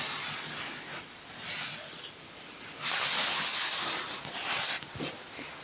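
A muzzled pit bull puppy breathing hard through its nose in hisses: one long, loud exhale about three seconds in, and a shorter one near five seconds.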